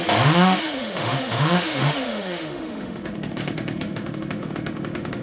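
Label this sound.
chainsaw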